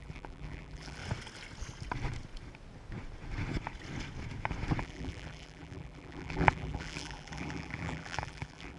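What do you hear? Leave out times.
Splashing and sloshing of water as a big brown trout is brought into a wooden-framed landing net, over the steady rush of the river.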